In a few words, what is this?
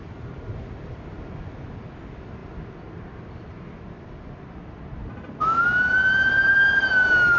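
siren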